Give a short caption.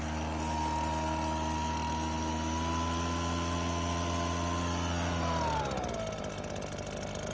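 Small petrol engine of a backpack blower running fast and steady just after starting.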